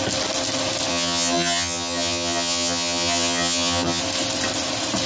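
Beef fried rice sizzling in a coated wok while a spatula stirs in sweet soy sauce, scraping through the rice, with a few sharp knocks of the spatula on the pan, the loudest about four seconds in.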